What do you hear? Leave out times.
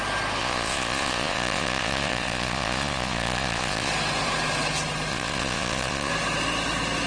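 Scania R-series semi-truck with a loaded grain trailer, its diesel engine running as it drives slowly past at close range. The engine is loudest early on as the cab passes.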